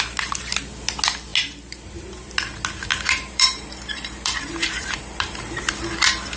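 A utensil stirring thick chocolate ganache in a glass dish, knocking and scraping against the glass in irregular sharp clicks and taps.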